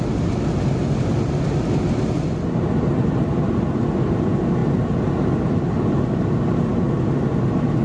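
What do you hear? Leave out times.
Steady low rumble of an Airbus A330-300 cabin in cruise: engine and airflow noise, its tone shifting slightly a few times.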